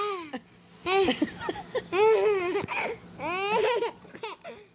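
A baby's high-pitched squeals and laughs in several short bursts with brief pauses between them.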